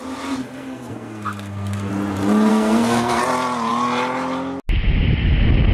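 Rally car engine revving hard as it approaches, its pitch rising in steps and growing louder. About five seconds in it cuts off abruptly to heavy wind buffeting on the microphone.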